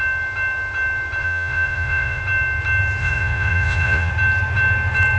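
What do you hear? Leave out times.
Grade-crossing warning bell ringing in a steady pulse while the rumble of an approaching diesel freight train grows.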